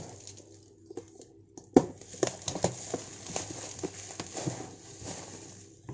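Bubble wrap crinkling and rustling as it is pulled off a cardboard box, in irregular sharp crackles that are busiest from about one and a half to four and a half seconds in.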